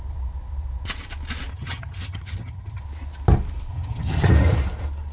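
Objects being handled on a workbench: light clicks and taps, a sharp knock about three and a half seconds in as a plastic bottle is set down, then a scraping rustle, over a low steady hum.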